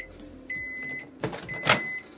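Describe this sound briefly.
Microwave oven's end-of-cycle alert.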